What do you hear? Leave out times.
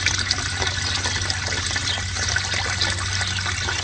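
Water pouring steadily from a pond waterfall spillway and splashing into the pond, over a low steady hum.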